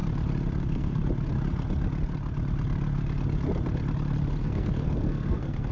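Boat's outboard motor running steadily at low trolling speed, with an even low hum.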